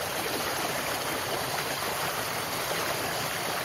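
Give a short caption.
Shallow stream steadily rushing and splashing over rocks below a concrete culvert.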